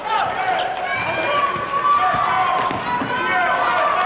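A basketball being dribbled on a hardwood gym floor, with short high squeaks and the voices of the crowd.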